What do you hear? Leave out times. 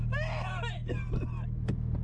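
Steady low drone of an idling vehicle engine.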